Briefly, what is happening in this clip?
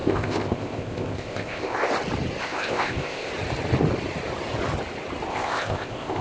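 Shallow sea water washing and lapping around rocks on a reef flat, with wind on the phone's microphone and short, sharp crackles here and there.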